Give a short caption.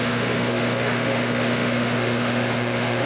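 Aquarium equipment running: a steady electric hum over a faint even hiss.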